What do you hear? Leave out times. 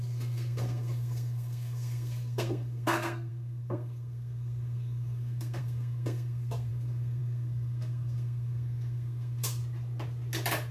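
Steady low hum from a stove with a large pan of jackfruit cooking in coconut milk, with scattered light clicks and knocks.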